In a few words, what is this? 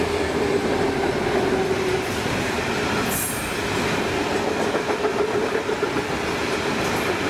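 freight train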